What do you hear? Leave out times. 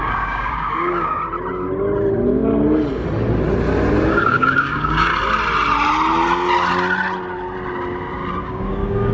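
Car engines revving hard, rising and falling over and over, with tyres squealing as the cars spin donuts and burnouts.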